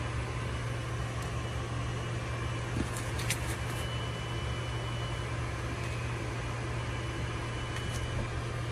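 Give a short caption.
A steady low mechanical hum with an even hiss, like a fan or air-conditioning unit running, with a few faint clicks of handling.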